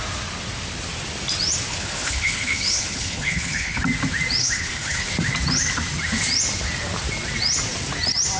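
Woodland ambience in which a bird repeats a short high chirp about once or twice a second from about one and a half seconds in, over a steady hiss. A couple of sharp knocks sound around the middle.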